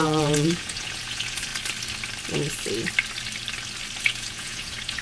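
Beef short ribs browning in oil in a skillet, sizzling steadily with many small crackles and pops of spattering fat. A brief vocal hum is heard at the very start.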